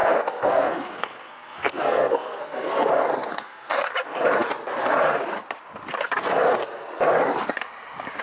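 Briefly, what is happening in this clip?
Skateboard wheels rolling on a concrete bowl.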